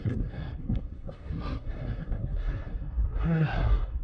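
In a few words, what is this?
wind noise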